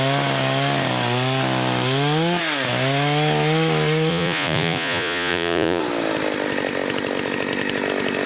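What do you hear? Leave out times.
1979 Partner S55 55cc two-stroke chainsaw cutting at full throttle, its engine note warbling up and down.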